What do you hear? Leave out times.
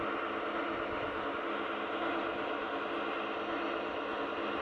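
Recorded diesel engine sound of a V 200 locomotive from an ESU LokSound XL 4.0 sound decoder, played through the small loudspeaker of an LGB garden-scale model. The engine runs steadily at a constant pitch, with no revving.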